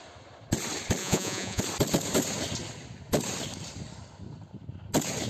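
Kalashnikov-type assault rifles firing single shots at an irregular pace, with several loud reports among many fainter shots.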